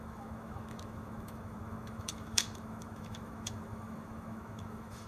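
Scattered light clicks and taps, one sharper click nearly two and a half seconds in, over a steady low hum.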